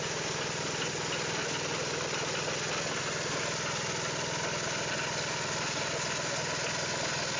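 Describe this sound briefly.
Engine of the Gravely walk-behind tractor that powers a homemade motor grader, running loud and steady at constant speed.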